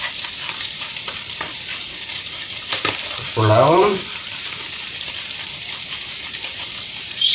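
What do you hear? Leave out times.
Prawns and garlic sizzling in hot oil in a frying pan: a steady high hiss with scattered crackles and pops, as the prawns cook after being turned.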